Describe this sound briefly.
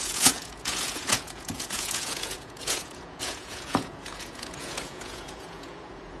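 A cardboard shoebox being opened by hand.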